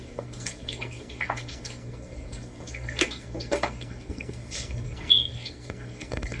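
Aquarium water trickling and dripping, faint, over a steady low hum, with scattered small drip-like ticks.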